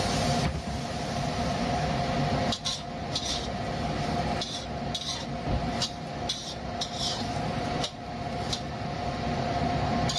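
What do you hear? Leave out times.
Stir-frying in a pan.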